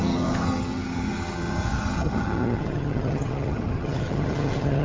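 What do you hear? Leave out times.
Air-conditioner condenser starting up after its contactor pulls in.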